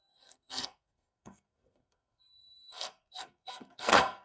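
DeWalt cordless impact driver sinking a small 1-inch wood screw in short, gentle trigger pulses, the screw grinding into the wood. A few brief bursts come first, then the motor's thin whine holds for about a second before a run of louder bursts near the end.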